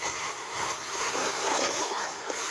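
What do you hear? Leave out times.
Bubble wrap and a plastic bag crinkling and rustling as they are handled and pulled off a boxed statue, with small irregular crackles and clicks.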